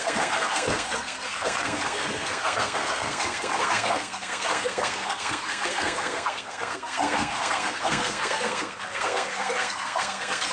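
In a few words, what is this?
bathtub water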